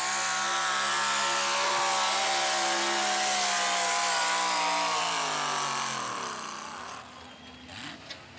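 Pickup truck's engine running at high revs under full load as it drags a weight-transfer pulling sled. It holds steady for about six seconds, then the revs fall away quickly as the pull ends and the truck stops.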